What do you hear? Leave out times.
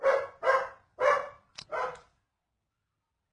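A dog barking.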